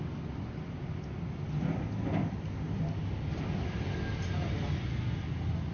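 Steady low mechanical rumble, with a few faint clicks over it.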